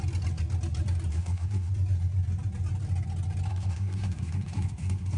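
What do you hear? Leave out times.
Car V8 engine idling steadily.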